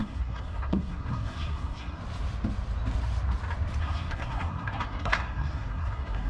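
Wind rumbling on the microphone, with the faint scratch and swish of a paintbrush spreading paint over the wooden side of a cabinet and a few faint high chirps.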